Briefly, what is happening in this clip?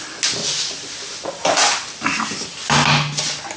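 A few separate knocks and clinks as metal hand tools are picked up and put down and a plastic drum is set on a wooden board.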